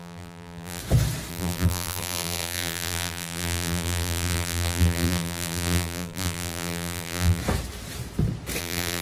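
Rustling and handling of plastic parts packaging and pieces, with scattered knocks and low thuds, starting about half a second in.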